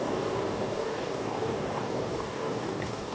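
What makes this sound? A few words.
pouring water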